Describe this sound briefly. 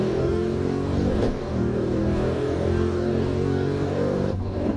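Fox-body Mustang 5.0 V8 with open exhaust dumped behind the door, heard from inside the stripped cabin during a drag-strip pass. Revs climb off the launch, and the pull breaks and picks up again a few times as the manual gearbox is shifted.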